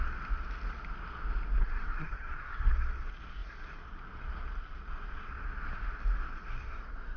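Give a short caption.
Wind buffeting a head-mounted GoPro microphone during a downhill ski run, in gusty low rumbles, with the skis hissing and scraping over packed groomed snow, swelling and fading with each turn.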